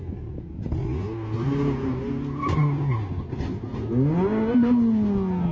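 Rally car's engine revving hard as it passes at speed, its pitch rising and falling twice, with a single sharp crack a little under two and a half seconds in, as the car goes off the road into the field.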